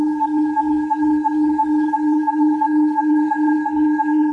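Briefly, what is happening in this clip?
A sustained ringing tone of the singing-bowl kind.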